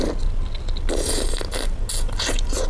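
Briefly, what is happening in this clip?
A person biting and chewing bone-in butter chicken pieces: many small chewing clicks.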